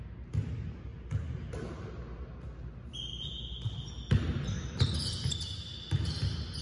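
A basketball being dribbled on a hardwood gym floor in irregular bounces. From about three seconds in, short high squeaks come from sneakers on the court.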